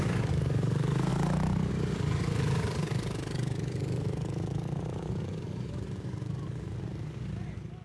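Several 2022 BSA Gold Star 650 motorcycles with single-cylinder engines running as the riders pull away and ride off. The sound is loudest in the first two seconds, settles to a steady engine note, then cuts off suddenly near the end.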